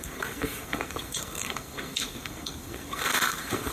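Close-up chewing and biting of crispy fried food, with scattered sharp crunchy clicks, the loudest about two seconds in, and a longer crunch near the end.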